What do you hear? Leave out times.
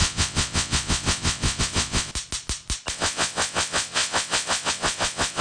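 Spark gap of a homemade Tesla coil firing.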